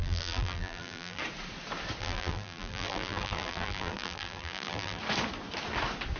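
Plastic damp-proof membrane sheeting being pulled and folded, rustling and crinkling in irregular bursts, with wind rumbling on the microphone now and then.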